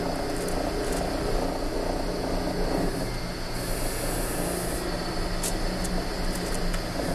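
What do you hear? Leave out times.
Electric rotary meat slicer running as it cuts thin slices of Wagyu beef: a steady motor hum with a whir.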